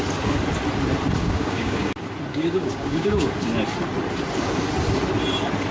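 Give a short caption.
Several people talking indistinctly over each other in a crowded shop, over a steady background noise.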